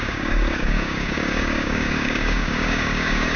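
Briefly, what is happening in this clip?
Honda CRF450's single-cylinder four-stroke engine running under load on a trail ride, revving up and down with the throttle, with a few sharp knocks as the bike goes over rough ground.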